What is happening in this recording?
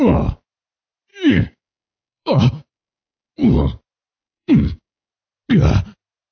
Man Hurt Noises
A man, attacked by a large spider. Or two.
man, male